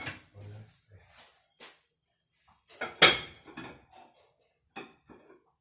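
Kitchen clatter at a stove: scattered knocks of utensils and cookware being handled, with one loud, sharp clank about three seconds in.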